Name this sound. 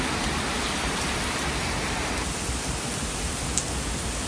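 rain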